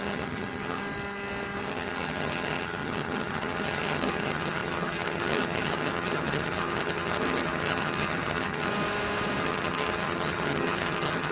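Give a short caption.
RC airplane's motor and propeller running steadily, a constant whine heard from the onboard camera.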